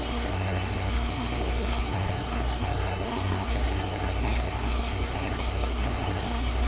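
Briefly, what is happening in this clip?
A steady, unchanging low machine hum with a buzz of many overtones, starting abruptly.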